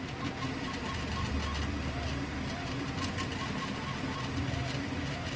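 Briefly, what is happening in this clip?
Geeetech aluminium Prusa i3 3D printer running a print: the stepper motors give short rising-and-falling whines, repeating as the head moves, over a steady hum, with light ticks.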